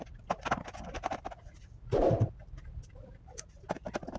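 Scattered small clicks and taps of a screwdriver and hands working on the plastic back panel of a keyboard while its screws are taken out, with one louder knock about two seconds in.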